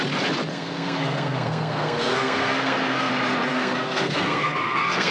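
Car engine running hard with road and tyre noise on an old film soundtrack. The engine note steps up in pitch about two seconds in.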